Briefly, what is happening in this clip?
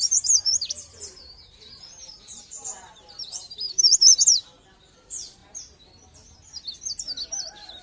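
Cikrak daun (mountain leaf warbler, the 'pare pare') singing: rapid, high-pitched twittering phrases in several bouts separated by short pauses.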